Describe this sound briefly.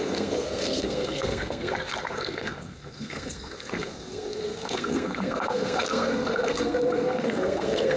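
Paddling a Sea Eagle inflatable kayak: paddle blades dipping and water trickling and dripping off them.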